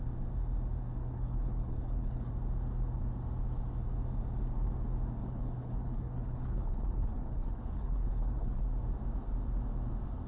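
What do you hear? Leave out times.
Steady, loud low drone of a car on the move, road and engine noise, with a low hum that shifts slightly in pitch now and then.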